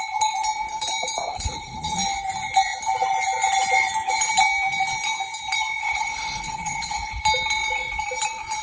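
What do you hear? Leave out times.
Bells worn by a grazing flock of sheep ringing continuously, many bells clinking at once.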